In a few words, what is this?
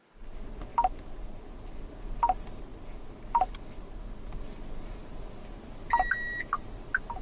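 touchscreen beep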